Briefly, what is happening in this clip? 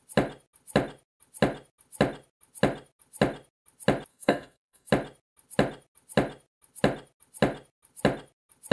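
A knife chopping a carrot on a wooden cutting board, in a steady, even rhythm of sharp chops.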